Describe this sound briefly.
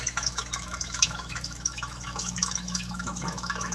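Water trickling and dripping in a bullfrog aquarium, a constant patter of small drips over a steady low hum.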